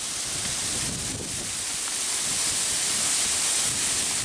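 Steady rush of a waterfall pouring down a rock cliff face, with wind buffeting the microphone underneath.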